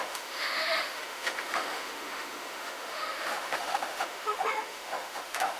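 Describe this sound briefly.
Galvanised chicken wire being scrunched and bent by hand to crush one end of a wire-mesh tube closed: faint rustling and light metallic clicks and ticks scattered through.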